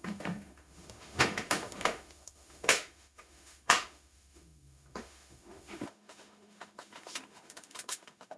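Hard plastic handlebar cover of a Daelim VF100 scooter being pressed and snapped into place on the handlebar: a handful of sharp plastic clicks and knocks, loudest about one and a half and four seconds in. Lighter clicks follow over the last few seconds.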